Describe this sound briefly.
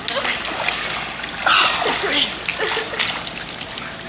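Pool water splashing and sloshing as a swimmer moves through it and climbs out over the stone edge.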